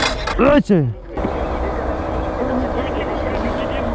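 A short spoken exclamation, then about a second and a half in a fuel dispenser's pump motor starts up as the SP98 nozzle is lifted, running with a steady hum.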